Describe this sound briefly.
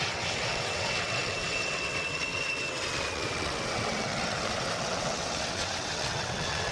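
Four-engined Boeing 747-400 jet airliner on final approach to land.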